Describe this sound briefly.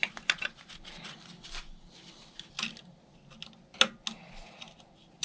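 Irregular metal clicks, taps and scrapes of an Allen key being fitted and turned in the bolts of an e-scooter's rear wheel mount, with gloved hands handling the parts. A few of the clicks are sharper.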